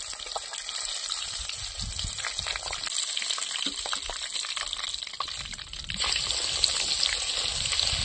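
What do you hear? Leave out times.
Masala-battered fish pieces deep-frying in hot oil in a kadai: a loud, steady sizzling and crackling that starts suddenly.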